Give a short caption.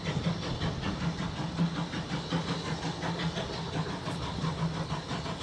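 GWR 57xx class 0-6-0 pannier tank steam locomotive approaching under steam.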